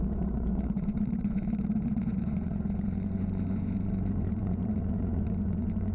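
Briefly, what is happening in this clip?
Yamaha XT 600's single-cylinder four-stroke engine running under way, close to the camera on the bike, rising and falling in pitch as the speed changes.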